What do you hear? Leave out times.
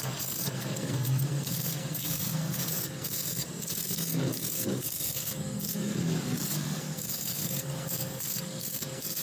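Arc welding a steel pipe with a small inverter welder.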